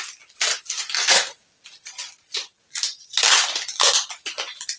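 Packaging around small ceramic plates being torn and handled open: a series of short, irregular crackling and tearing sounds, the loudest about three and a half seconds in.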